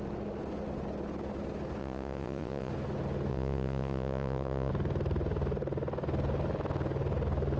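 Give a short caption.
Helicopter hovering low, its rotor and engine running steadily.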